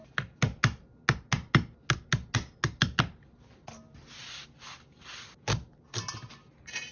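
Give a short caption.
Kitchen knife chopping through Dungeness crab shell on a bamboo cutting board. It comes as quick runs of sharp knocks of blade on wood and shell.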